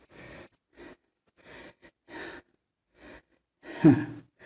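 A person's heavy breathing in short, quick breaths, with a louder grunt about four seconds in.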